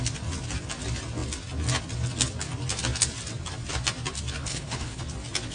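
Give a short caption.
Fire crackling: faint, irregular small pops and ticks over a low rumble.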